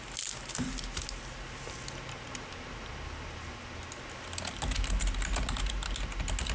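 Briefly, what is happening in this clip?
Light clicks and taps.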